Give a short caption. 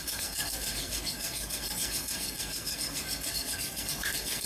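A wire balloon whisk beats thin, watery mustard in a ceramic mixing bowl.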